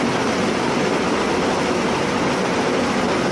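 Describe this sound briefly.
Steady, unchanging hiss of noise with no distinct events in it.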